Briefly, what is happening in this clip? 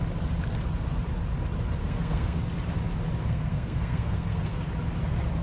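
Steady low rumble of wind on the microphone over open sea, mixed with water sloshing against the hull.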